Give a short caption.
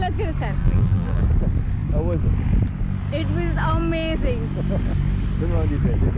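Excited human voices.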